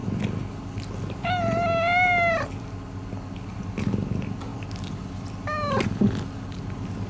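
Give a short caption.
Long-haired calico cat purring steadily, with two meows.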